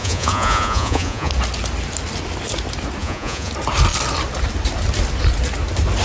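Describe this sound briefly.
Shiba Inu dogs moving close by on gravel, with scattered small clicks and scuffs.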